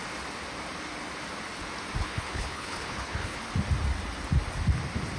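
Heavy rain falling steadily on a garden and its paving. From about two seconds in, gusts of wind buffet the microphone with irregular low rumbles, the loudest near the end.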